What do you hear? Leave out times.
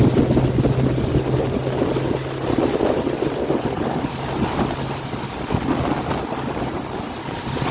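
Fishing boat's outboard motor running under way, with wind and water rushing past. The engine note fades under the wind and water for a stretch.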